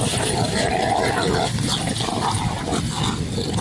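Dogs vocalising as they play, in short, irregular sounds.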